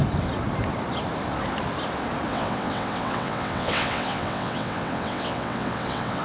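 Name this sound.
outdoor ambience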